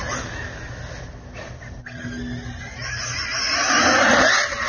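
HPI Vorza RC buggy running on a 6S battery over loose dirt: an even rushing noise of the motor and tyres that swells near the end and stops abruptly.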